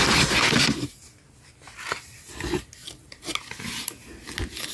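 Brown kraft packing paper crinkling as products and small cardboard boxes are handled: a loud crinkle in the first second, then faint scattered rustles and light taps.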